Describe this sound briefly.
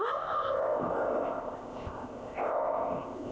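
A dog yips or barks in agility play.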